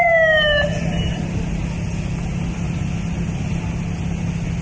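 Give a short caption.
Police vehicle siren: two quick rising sweeps.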